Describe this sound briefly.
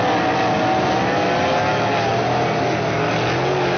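Several non-winged sprint cars' V8 engines racing around a dirt oval. Their pitches rise and fall and overlap as the cars accelerate off the turns and pass by.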